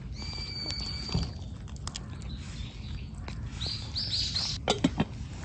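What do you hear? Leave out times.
Two cats eating wet food and kibble from bowls, with faint scattered chewing clicks and crunches. Birds chirp in the background.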